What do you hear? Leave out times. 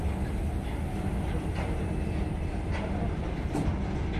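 EP1M electric locomotive and train moving slowly at low speed: a steady low rumble with scattered clicks and knocks of wheels on the rails.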